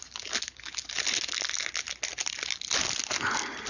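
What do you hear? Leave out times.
Plastic wrapper of a 1988 Score baseball card pack being torn open by hand, crinkling and crackling.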